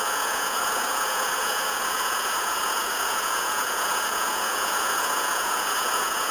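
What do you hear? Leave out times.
Hair dryer running steadily: a constant rush of air and motor noise with no change in level or pitch.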